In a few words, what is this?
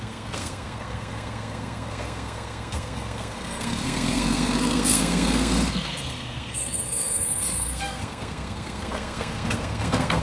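garbage truck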